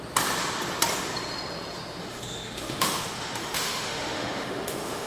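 Badminton rackets striking a shuttlecock in a rally: four sharp hits, in two close pairs about two seconds apart, each echoing briefly in a large hall.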